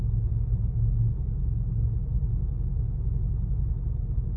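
Steady low rumble of a car heard inside its cabin. There are no distinct clicks or other events.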